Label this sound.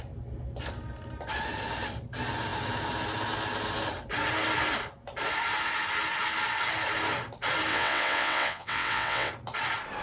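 toy forklift motor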